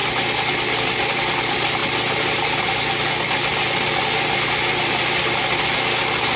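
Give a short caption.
Old Cuisinart food processor running steadily, its motor and blade puréeing a wet green mix of cilantro, garlic, peppers and onion into sofrito.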